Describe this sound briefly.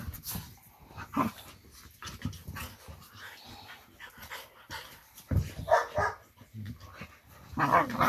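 A large dog and a puppy play-wrestling, with short bursts of barks and growls.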